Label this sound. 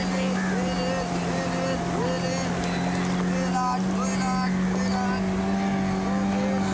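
fishermen chanting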